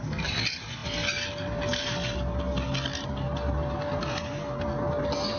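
Small stones and hard plastic toy parts clinking and scraping as toy construction vehicles are handled on concrete. A thin steady tone comes in about half a second in.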